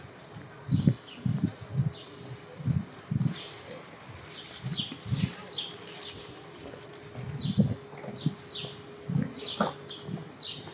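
Footsteps on pavement at a walking pace, with small birds chirping repeatedly in short high notes and a faint steady hum underneath.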